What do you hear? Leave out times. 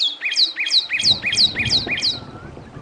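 A bird singing.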